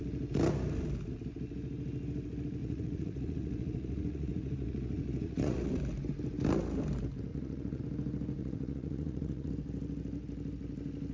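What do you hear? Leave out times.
Ducati Panigale V2 Bayliss's 955 cc Superquadro L-twin through a full SPARK exhaust.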